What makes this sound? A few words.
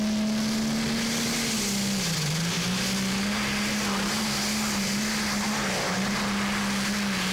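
tractor engine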